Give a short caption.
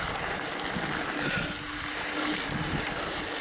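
Wind buffeting the microphone of a camera on a mountain bike's handlebars as it rides a gravel and dirt trail, with tyre noise on the loose surface and scattered sharp knocks and rattles from the bike over rough ground.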